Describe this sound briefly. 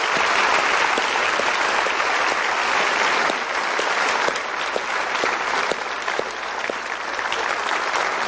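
Audience applauding.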